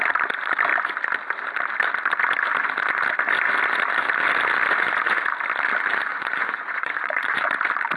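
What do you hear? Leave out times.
Heavy rain crackling on the camera's casing and microphone.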